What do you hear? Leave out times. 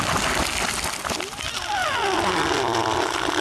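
A large conifer felled by chainsaw, falling.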